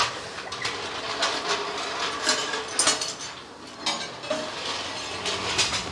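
Irregular metallic clinks and knocks of workshop tools and parts being handled, the loudest a little after the middle, over a steady background noise.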